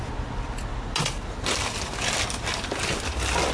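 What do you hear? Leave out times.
Hand wire brush scrubbing rust off the steel face of a rear wheel hub, cleaning it before a new brake disc goes on. The strokes are rapid and come in about six bursts with short pauses.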